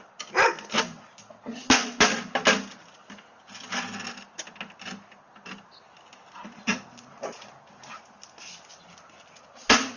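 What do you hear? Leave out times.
Rottweilers barking while they play with a plastic bucket, which clacks and knocks sharply on the concrete as they tug and shake it.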